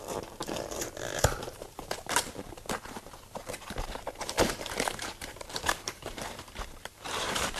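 Tool packaging being opened and handled: cardboard and wrapping crinkling, scraping and tearing in irregular rustles and clicks, with a sharp knock about a second in.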